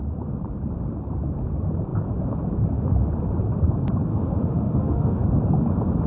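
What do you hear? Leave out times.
Underwater ambience: a low, muffled rushing rumble with no distinct tones, swelling steadily louder.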